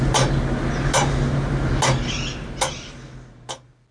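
Tower clock movement of the Shams-ol-Emareh clock ticking, a sharp tick a little under once a second, five in all, over a low steady hum. The sound fades away near the end.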